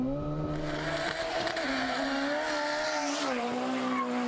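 Fiat Uno Turbo's 1301 cc turbocharged four-cylinder revving hard as the car pulls away, climbing at first and then held at high revs with small dips in pitch, with a thin high turbo whistle on top that fades after about three and a half seconds. Some tyre squeal may be mixed in.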